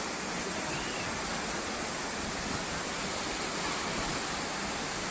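Sea waves breaking on the shore: a steady rush of surf.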